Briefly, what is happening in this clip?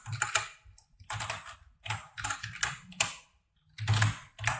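Computer keyboard being typed on in quick runs of key clicks, with short pauses between runs.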